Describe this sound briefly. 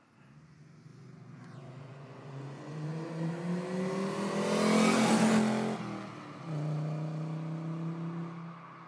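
Audi 80 quattro's 2.3-litre five-cylinder engine accelerating past.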